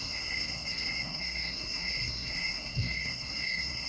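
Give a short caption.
Night insects, crickets, trilling steadily in several high tones.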